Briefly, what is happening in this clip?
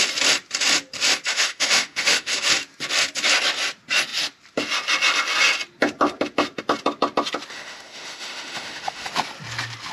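Hand brush scrubbing the car's chassis rail in rapid back-and-forth strokes. Treatment gel is being worked off the metal.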